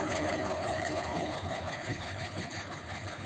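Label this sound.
diesel locomotive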